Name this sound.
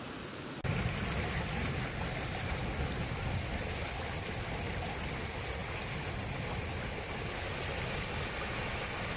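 floodwater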